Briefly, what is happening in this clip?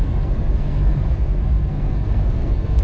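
Steady low rumble of engine and tyre noise inside the cab of a Jeep Cherokee XJ driving on a slushy, snow-covered highway.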